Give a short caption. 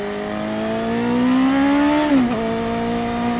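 Suzuki GSR750's inline-four engine through a Yoshimura R11 exhaust while riding, heard from the rider's seat. The note holds mostly steady.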